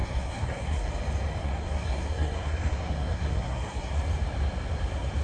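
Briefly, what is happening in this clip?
Container flat wagons of a long freight train rolling past.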